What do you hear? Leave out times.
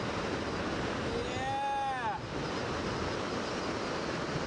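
Small surf washing up the beach, heard as a steady rushing noise mixed with wind on the microphone.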